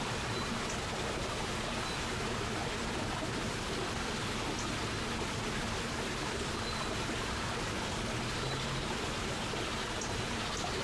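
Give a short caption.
Small forest brook running and trickling over rocks, a steady watery rush with scattered small drips and splashes.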